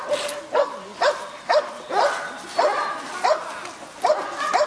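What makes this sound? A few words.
dog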